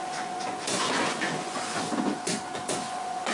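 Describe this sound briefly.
Irregular knocks, clunks and scrapes of cleaning things being handled and moved about on a wooden floor.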